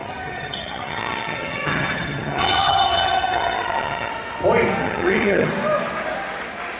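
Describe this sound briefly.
A volleyball rally echoing in a large gymnasium.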